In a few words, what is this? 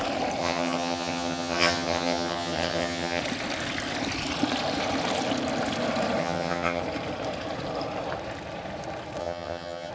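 frying oil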